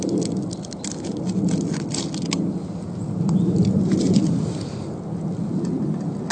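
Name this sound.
campfire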